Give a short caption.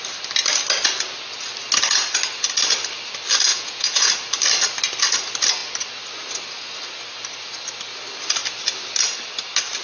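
Kitchen knife scraping the seeds and core out of hard raw quince halves: short scratchy scrapes and clicks in irregular clusters, a few at a time with pauses between.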